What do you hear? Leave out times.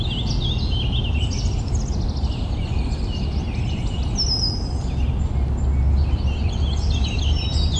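Spring birdsong.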